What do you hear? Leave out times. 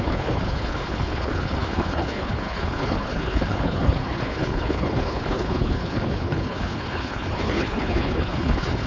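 Business jet engines heard at a distance: a steady, even rush of jet noise that neither rises nor falls.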